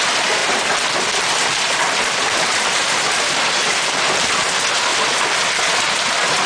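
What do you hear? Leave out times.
Hailstorm: hailstones falling steadily onto pavement, parked cars and leaf litter, a dense unbroken clatter of countless small impacts.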